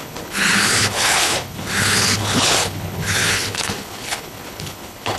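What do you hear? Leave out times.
Hobby knife blade drawn through foam core board.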